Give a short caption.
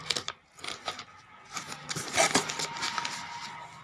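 A taped, plastic-wrapped cardboard parcel being torn open by hand, with plastic and paper packaging crinkling. The sound comes in irregular bursts with a few short pauses.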